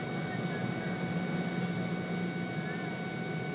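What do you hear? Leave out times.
Steady loud rush of air with a low hum, heard from inside a vehicle at a car wash.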